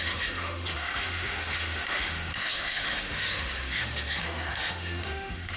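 Spatula stirring and scraping a saucy sausage dish in a frying pan, the sauce sizzling, with irregular clicks of the spatula against the pan.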